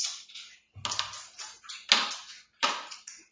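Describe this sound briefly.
Close-up eating sounds from crab legs eaten with the fingers: a quick run of wet smacking, sucking and squishing noises.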